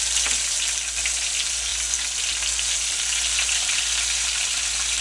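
Battered oyster mushroom tempura pieces frying in very hot oil in a pan, a steady sizzling with fine crackling throughout, during their second fry.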